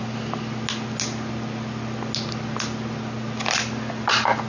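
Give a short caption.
Foil blind-bag packet crinkling as it is handled.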